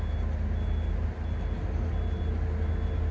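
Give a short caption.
Vehicle engines and road noise while driving at speed alongside a bus: a loud, steady low drone whose hum creeps slowly higher in pitch.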